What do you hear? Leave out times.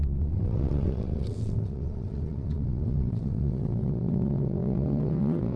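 Car engine pulling away under acceleration after the request to go faster: a heavy low rumble.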